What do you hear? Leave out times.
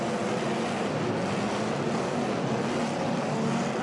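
Engines of several demolition derby cars running and revving together, a loud, continuous mix of overlapping engine notes that rise and fall.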